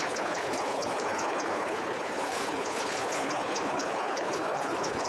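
Steady outdoor riverbank ambience, a soft even rush of moving water and air, with a thin high ticking of about five ticks a second that comes in runs with short breaks.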